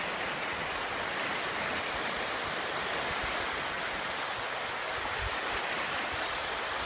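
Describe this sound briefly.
Steady, even wash of sea surf breaking on the shore.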